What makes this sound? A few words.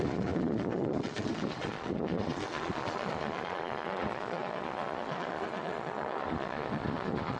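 steam whistle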